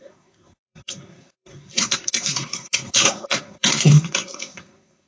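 Thin black plastic insulating sheet on a laptop motherboard crackling and clicking as it is peeled and worked off the board, a quick run of clicks over about three seconds with a dull knock a little past three and a half seconds in.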